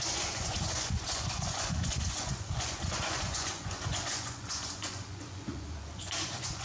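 Plastic snack packet crinkling and crackling as it is worked open by hand, in quick irregular rustles.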